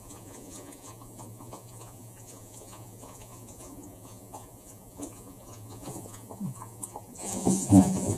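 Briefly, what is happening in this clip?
Shiba Inu puppy crunching dry kibble, with scattered small clicks and rustles as she noses food across a plastic table cover.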